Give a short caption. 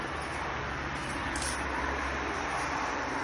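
Steady background traffic noise.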